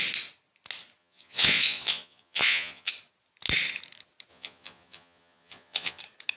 Sound effects > Objects / House appliances
a disposable lighter being ignited a few times, with clear sound and noticeable "spark" noise made my the ignition. the flame is low and crackling.
clipper, collection, flint, ignite